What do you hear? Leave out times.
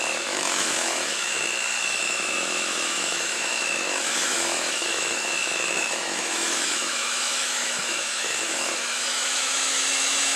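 Electric hand mixer running with its beaters churning thick cake batter as dry flour is beaten in. The motor starts with a quick rising whine, runs steadily.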